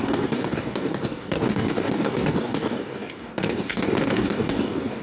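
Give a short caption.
Aerial fireworks display.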